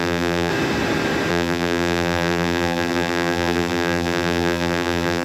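Steady hum of running machinery: an even hiss with a few held tones, unchanging throughout.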